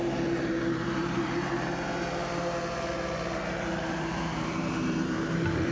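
Microlight trike's engine and pusher propeller running steadily as the trike flies low past and climbs away.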